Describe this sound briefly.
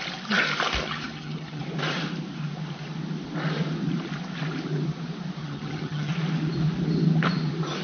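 Small waves lapping and trickling against a wooden pier on a lake, a quiet steady wash of water.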